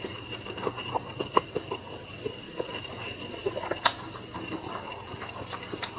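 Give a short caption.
Close-up chewing of a sausage: many small, irregular wet mouth clicks and smacks, over a steady faint high whine in the background.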